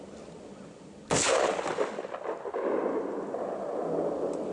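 A single sharp, loud blast about a second in, from a rifle shot at an exploding target, trailing off in a rumbling echo over the next couple of seconds.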